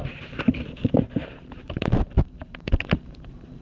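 Someone chewing chocolate close to the microphone: irregular wet clicks and smacks of the mouth, about a dozen, with no steady rhythm.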